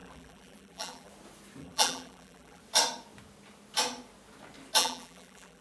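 Clock ticking, one sharp tick a second; the first two ticks are faint, and the ticks are louder from about one and a half seconds in.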